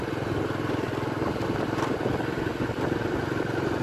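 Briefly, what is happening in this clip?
Motorcycle engine running steadily while riding along at an even speed.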